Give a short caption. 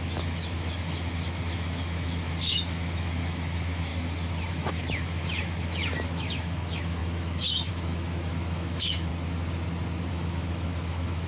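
Parakeets calling: scattered short calls and falling chirps.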